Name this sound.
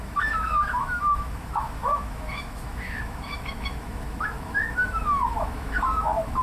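magpie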